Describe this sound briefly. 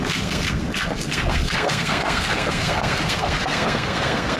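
A German shepherd splashing as it runs and wades through shallow floodwater, a quick irregular run of splashes.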